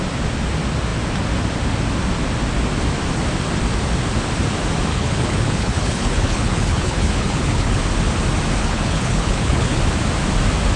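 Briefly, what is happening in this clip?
Steady rushing noise outdoors, with no distinct footsteps or voices.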